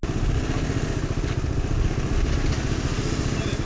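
Small motor scooter engines running, a continuous low rumble.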